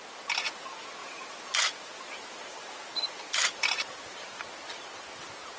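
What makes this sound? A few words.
clicks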